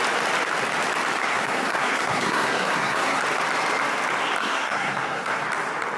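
Crowd applauding, a dense patter of many hands clapping that tapers off near the end.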